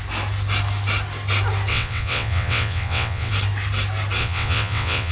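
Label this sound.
dog panting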